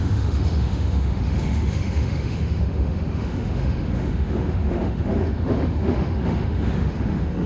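Freight train of tank cars and covered hopper cars rolling past at close range: a steady, loud rumble of steel wheels on rail, with wheel clacks over the rail joints coming through more distinctly in the second half.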